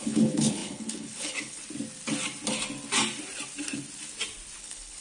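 Spatula scraping and turning shredded cabbage in a metal wok as it sizzles: the cabbage being stir-fried in spice paste until wilted. A string of uneven scrapes about one or two a second, with a faint metallic ring from the spatula on the pan.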